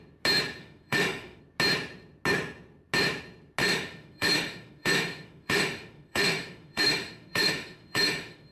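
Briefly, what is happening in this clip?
Steel hammer blows on hot mild steel over an anvil, forging a knife bevel.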